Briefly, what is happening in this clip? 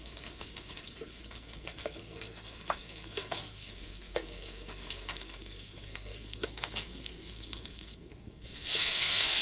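Pabda fish frying in oil in an iron kadai, sizzling, with a metal spatula clicking and scraping against the pan and a steel plate as the pieces are turned and lifted out.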